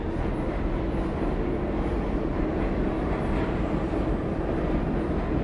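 New York City subway train running, a steady low rumble of wheels and motors on the rails.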